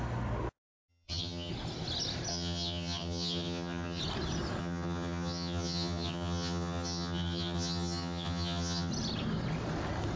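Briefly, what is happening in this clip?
Small songbirds chirping and singing over a steady outdoor background noise.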